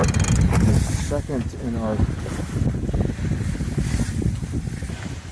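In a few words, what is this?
wind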